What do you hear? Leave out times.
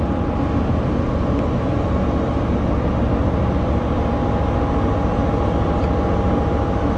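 Siemens ER20 (DB Class 223) diesel locomotive running as it hauls a passenger train slowly into the station.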